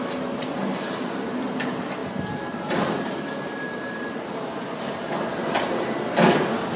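Steady rushing drone of a distant Bombardier Dash 8 twin-turboprop airliner on approach, with a few faint steady tones. Several sharp knocks and thumps cut through it, the loudest about six seconds in.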